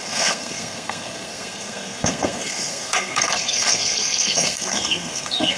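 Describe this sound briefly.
A few sharp knocks on a corrugated metal roof as a person shifts his feet, over outdoor birdsong and a high insect trill.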